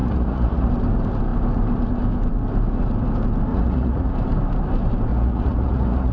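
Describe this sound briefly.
Steady engine and road noise of a vehicle driving along, with a constant low hum.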